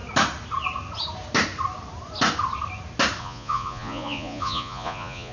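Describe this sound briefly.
Small birds chirping and calling.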